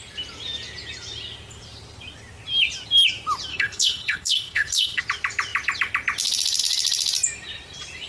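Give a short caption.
Common nightingale singing: a varied run of whistled notes, quick repeated note series and fast stuttering trills, broken by four loud, dense rattling passages.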